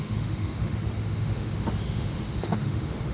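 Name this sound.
background hum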